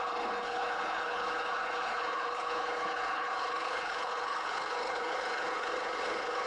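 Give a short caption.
Carba-Tec benchtop milling machine starting up.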